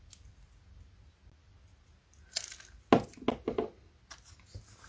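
Small scrap of paper being handled, with a quick run of short crinkles and crackles a little past halfway through.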